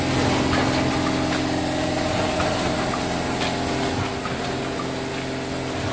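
Vertical form-fill-seal powder packing machine with auger filler running: a steady motor hum with faint ticks about once a second, cutting off near the end.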